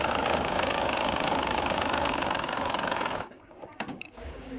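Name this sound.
sewing machine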